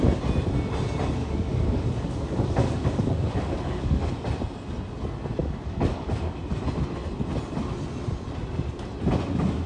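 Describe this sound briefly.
JR 115 series electric train heard from inside the carriage, rolling through station trackwork with a steady rumble and the clatter of its wheels over rail joints.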